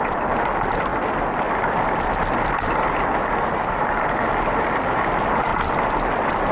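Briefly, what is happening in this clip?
Mountain bike rolling fast over a dirt and gravel track: a steady rushing noise of tyres and rattling bike, with several sharp knocks as it hits bumps and stones.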